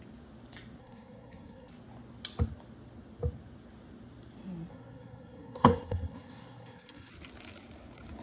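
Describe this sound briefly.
Banana being peeled and broken by hand, with several short soft thumps as pieces drop into the portable blender's cup.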